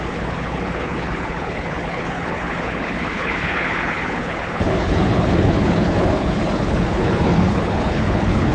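Steady rushing noise of jet airliner engines at an airport, jumping abruptly louder about five seconds in.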